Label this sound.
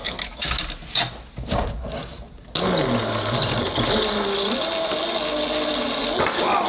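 cordless drill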